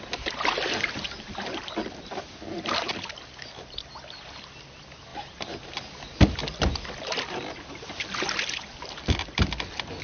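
Lake water lapping and sloshing against a Canadian canoe's hull, then about four low knocks on the hull in the second half as a paddler steps into the canoe and settles his weight.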